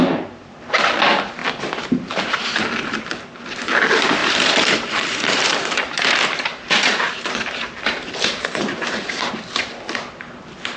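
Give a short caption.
Sound-deadening foam being handled and pressed into place.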